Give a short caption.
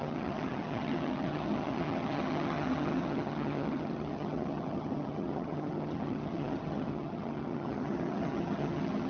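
Strong gusting wind buffeting the microphone, mixed with the rush of waterfall spray, in a wind strong enough to blow the falling water back upward. The gusts swell and ease.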